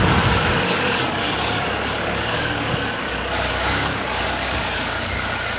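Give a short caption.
Diesel engine of a self-loading concrete pan mixer running as the machine drives.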